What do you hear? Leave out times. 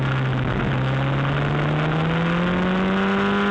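Honda CBR600 inline-four engine at racing speed.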